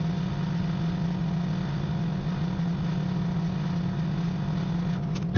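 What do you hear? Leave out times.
Hot air rework station blowing steadily through its nozzle onto a chip on a MacBook Pro logic board, heating it during the chip's replacement.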